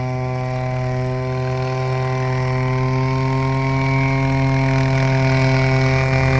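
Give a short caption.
Small unmanned crop-spraying helicopter in flight.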